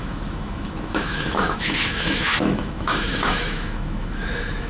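Hands working a wire into the screw terminal of a modular circuit breaker: scraping and rubbing with a few small clicks, from about a second in until about three and a half seconds in.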